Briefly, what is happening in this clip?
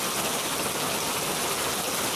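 Heavy rain falling as a steady, even hiss.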